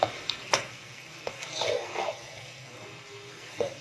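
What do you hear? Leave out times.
Spice-marinated chicken pieces sizzling steadily in hot oil in a nonstick pan as they are browned, while a wooden spatula stirs and scrapes them, knocking sharply against the pan a few times.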